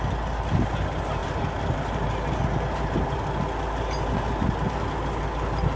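Heavy diesel engines of the tractors and truck idling steadily, with a few dull knocks.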